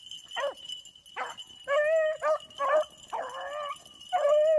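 Beagles baying on a rabbit's scent line: a string of short and longer pitched bays from about two seconds in, coming close together.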